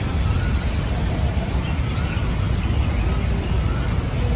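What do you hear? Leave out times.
Outdoor park ambience: a steady low background rumble with scattered faint, short bird calls.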